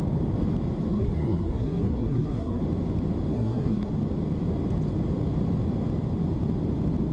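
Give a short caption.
Boeing 737-800's CFM56 turbofan engines at takeoff thrust, heard from inside the cabin.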